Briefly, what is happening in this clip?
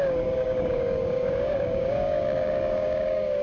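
Emax 2306 brushless motors and props of a 5S FPV racing quadcopter whining in flight, heard from the onboard camera.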